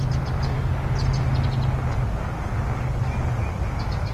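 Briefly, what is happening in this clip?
Hissing static from a Tecsun PL-660 shortwave radio's speaker as it steps through memory channels.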